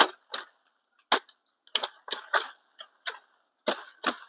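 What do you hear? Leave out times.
Coffee tree twigs and shoots snapping as they are broken off during pruning, with leaves rustling between snaps.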